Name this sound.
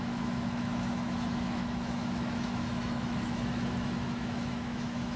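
freight train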